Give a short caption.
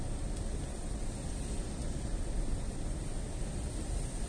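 Steady rumble and hiss heard inside a moving car in heavy rain: tyres running on the wet road and rain on the roof and windscreen.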